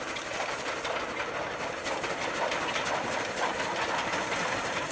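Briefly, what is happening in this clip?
Steam locomotive hauling a passenger train past, working uphill with a dense, loud exhaust rumble and hiss. After it, the coaches roll by, their wheels clicking in quick pairs and groups over the rail joints as the sound fades.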